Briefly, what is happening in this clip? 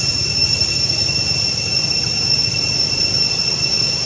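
A loud, steady, high-pitched whine held on one unchanging tone, over a continuous low hum.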